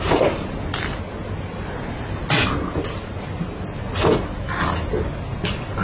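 Cardboard box knocked by a cat moving about in it: a series of irregular thumps, the sharpest about two and a half seconds in, over a faint steady high whine.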